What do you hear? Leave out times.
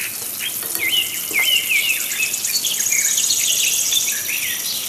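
Birds chirping and singing throughout, many short repeated calls.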